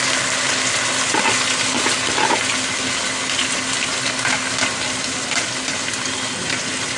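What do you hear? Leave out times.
Pot of okra soup base sizzling on the stove as chopped okra is tipped in, with scattered light clicks and taps of the okra and a wooden spoon against the pot, over a steady low hum.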